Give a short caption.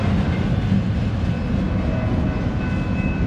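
Freight train cars rolling past.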